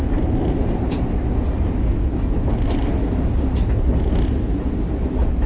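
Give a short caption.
Alishan Forest Railway narrow-gauge train running steadily: a continuous low rumble of the wheels on the track, with scattered clicks and knocks from the rails.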